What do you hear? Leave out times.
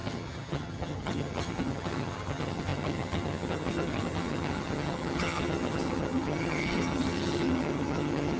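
Electric commuter train passing, its wheels clicking rhythmically over rail joints.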